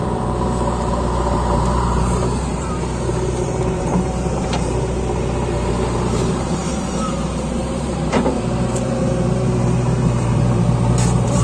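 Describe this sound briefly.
Diesel engines of a JCB backhoe loader and a tractor running steadily while the backhoe digs, with a few sharp knocks.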